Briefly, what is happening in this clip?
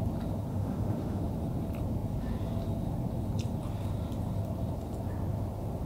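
A person chewing a soft pork-patty sandwich on a bun, faint small mouth clicks over a steady low hum.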